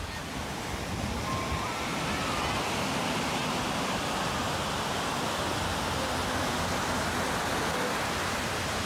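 Ocean surf breaking on a sandy beach: a steady rushing wash of noise that swells slightly about a second in.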